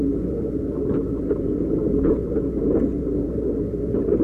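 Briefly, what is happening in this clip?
Doosan DX140 crawler excavator's diesel engine running steadily under hydraulic load, heard from the cab, as the bucket digs into and dumps rock and soil.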